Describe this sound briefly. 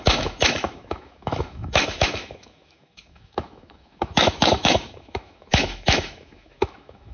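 Handgun shots fired in quick pairs and short strings.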